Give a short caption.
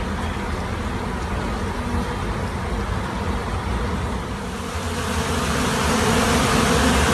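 A swarm of honeybees buzzing en masse over an open hive: a steady, low, dense hum.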